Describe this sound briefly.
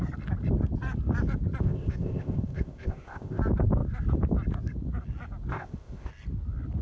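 Domestic ducks quacking repeatedly in quick succession, over a heavy low rumble.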